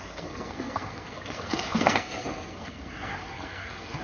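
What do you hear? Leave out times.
Crows cawing faintly.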